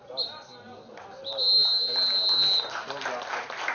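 Referee's whistle giving the final whistle: a short blast, then one long blast of over a second, ending the match. Scattered clapping follows at once.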